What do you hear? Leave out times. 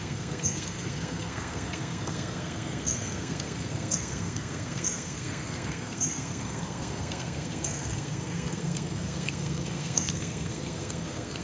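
Outdoor ambience with birds calling.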